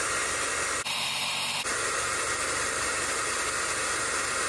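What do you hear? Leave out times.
Handheld hair dryer running steadily, a hiss of blowing hot air aimed at a battery's temperature sensor to trip its high-temperature charge cutoff.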